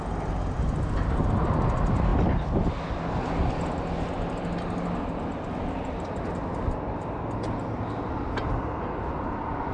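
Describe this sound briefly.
Wind buffeting the microphone of a camera on a moving bicycle, a steady low rumble, with road traffic passing on the road alongside.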